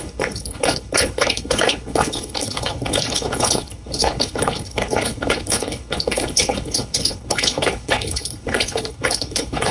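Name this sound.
dripping water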